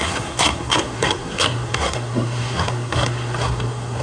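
A pen scratching on paper in about eight short strokes, in a quick run and then a few more after a short gap, over a faint steady hum.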